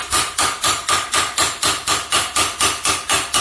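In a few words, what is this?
hammer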